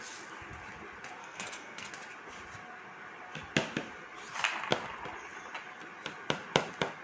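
Handling of a card sheet, then a series of light sharp taps from about three and a half seconds in as the card is knocked against a plastic tray to shake off loose rangoli powder.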